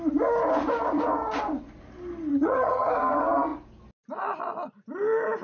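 A man letting out long, anguished wailing howls, three of them each about a second long. About two-thirds of the way in, the sound cuts to a different segment of short voice-like sounds.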